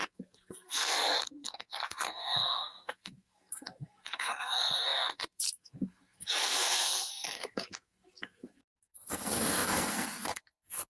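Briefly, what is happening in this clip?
A blade cutting through kinetic sand with a crisp, crunchy scrape. It starts as a busy stretch of uneven scraping and small clicks.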